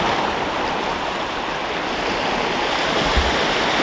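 Small waves washing onto a sandy beach, a steady rush of surf.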